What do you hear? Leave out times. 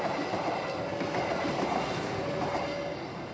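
Passenger train coaches running past close by.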